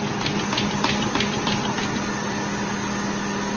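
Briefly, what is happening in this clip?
Baum Ultrafold XLT air-feed paper folder running with its vacuum pump on.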